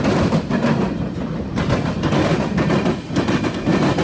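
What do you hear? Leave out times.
Norfolk Southern freight cars rolling past at close range, steel wheels clattering rapidly on the rails.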